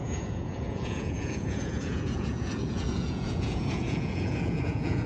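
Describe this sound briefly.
An airplane flying over: a steady engine rumble that grows louder, with a thin high whine slowly falling in pitch.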